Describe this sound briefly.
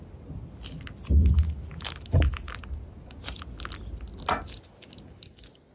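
Hands squeezing and wringing a plastic piping bag full of glossy slime: irregular sticky crackles and clicks of plastic and slime.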